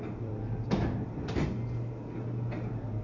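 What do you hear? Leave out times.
Bhupindra platen die-cutting machine running.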